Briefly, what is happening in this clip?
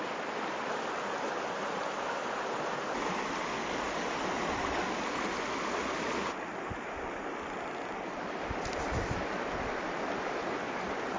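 Mountain stream rushing over rocks, a steady, even sound of running water.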